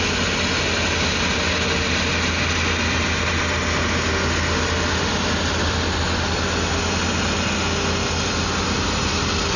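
Diesel engine of a crawler excavator running steadily: a constant low drone with a hiss over it.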